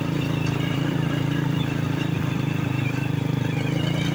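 Motorcycle engine running steadily with a fast, even pulse while riding.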